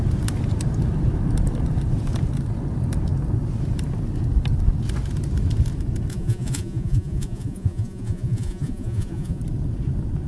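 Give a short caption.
Wood fire burning on a fireplace grate.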